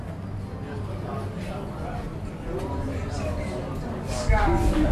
Sunday morning walk north on Seacoast Drive, Imperial Beach, California. Ocean noises and people at outdoor tables, trucks and traffic noise, someone singing. Entering Katie's Cafe with people ordering breakfast, walking out onto patio, ocean noises, "Here's my husband."
Imperial Beach, CA, USA, 21 October